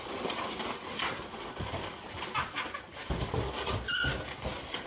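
Latex twisting balloon squeaking and rubbing as it is handled and twisted, with scattered small squeaks and clicks and one sharp, high squeak about four seconds in, the loudest sound.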